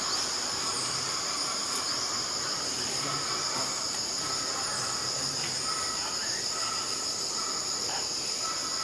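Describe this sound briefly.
Steady high-pitched chorus of insects buzzing.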